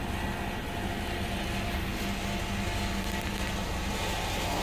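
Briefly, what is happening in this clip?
A 2014 Chevrolet Cruze's 1.4-litre turbocharged four-cylinder engine running at idle, heard from inside the cabin.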